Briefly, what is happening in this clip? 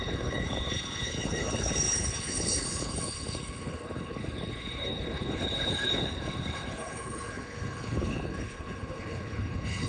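Double-stack intermodal container train rolling past on well cars: a steady rumble and clatter of wheels on the rails.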